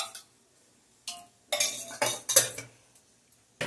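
Metal spoon clinking and scraping against a metal mixing bowl in a run of short bursts, loudest near the end, as melted ghee is spooned onto flour.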